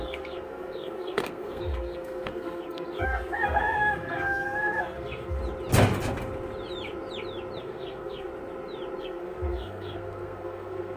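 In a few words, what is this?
rooster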